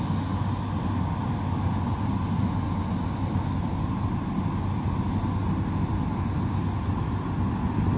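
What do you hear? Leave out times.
Engine running steadily.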